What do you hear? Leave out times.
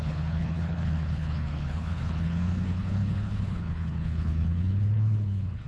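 Engines of lifted off-road SUVs driving slowly across loose sand, their pitch rising and falling as the drivers get on and off the throttle.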